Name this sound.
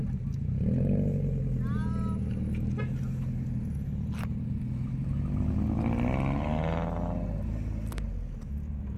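car engine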